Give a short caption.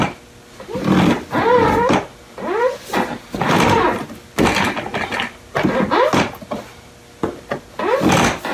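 Ewin Racing gaming chair creaking and squeaking in a string of short, wavering squeaks as a person sits in it and leans back against the reclining backrest, with a couple of sharp knocks from the chair.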